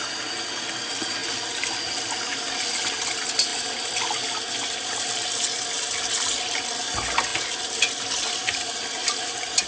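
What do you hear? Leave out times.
Kitchen tap running steadily onto a raw whole chicken held in a stainless steel pot, the water splashing in the pot as the bird is rinsed.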